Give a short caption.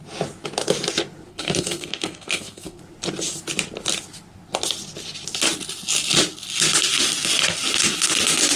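Unboxing noises: the box being handled and opened, with scattered rustles and light knocks.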